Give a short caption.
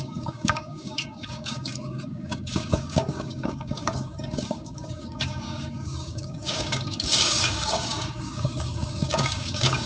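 Hands crumbling and squeezing soaked pure cement in a basin of water, with wet squelching, sloshing and crumbly crackles that come and go irregularly.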